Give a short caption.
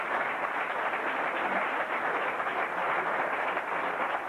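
Theatre audience applauding: a dense, even clatter of many hands clapping.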